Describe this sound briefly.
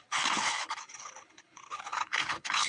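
Scissors cutting paper.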